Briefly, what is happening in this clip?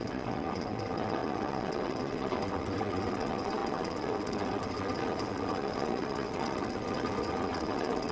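Delta 14-inch band saw running steadily, a continuous mechanical drone with a fast rattle.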